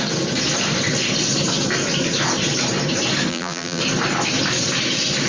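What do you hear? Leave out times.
Coated chicken deep-frying in hot oil.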